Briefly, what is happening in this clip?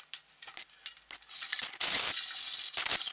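Loud irregular rustling, scraping and clattering of cable and gear being handled.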